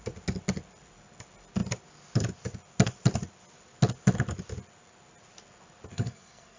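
Typing on a computer keyboard: irregular runs of key clicks, with a pause of about a second past the middle, stopping shortly before the end.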